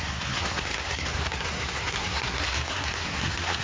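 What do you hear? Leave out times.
Steady rain pattering on the boat and on rain gear, a dense spread of fine ticks, over a steady low rumble.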